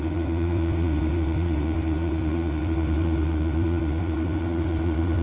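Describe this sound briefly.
Cabin noise of a Boeing 737-700 in flight: the steady drone of its CFM56-7B turbofan engines and the rush of air, a deep hum with several steady whining tones above it, heard from inside the cabin.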